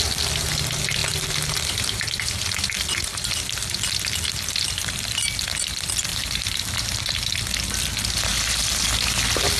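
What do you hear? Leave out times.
Oil sizzling in a steel wok as chopped garlic and aromatics are stir-fried, with a metal spoon scraping and clinking against the pan.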